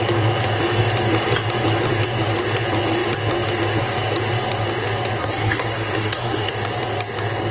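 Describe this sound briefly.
Electric stand mixer running steadily with its dough hook, kneading yeast bread dough until it is smooth and the gluten has developed.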